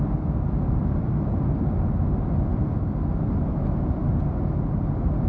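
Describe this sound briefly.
Steady airliner cabin noise: the even, low rush of the engines and airflow, unchanging throughout.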